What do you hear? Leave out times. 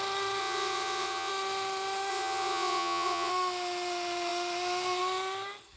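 Makita DHP458 18V cordless hammer drill in hammer mode at speed 2, drilling a 6 mm hole into concrete with a masonry bit.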